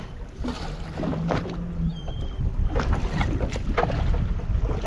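Small waves lapping and slapping against a small boat's hull on open sea, with wind on the microphone and scattered light knocks. A low steady hum runs for about a second and a half near the start.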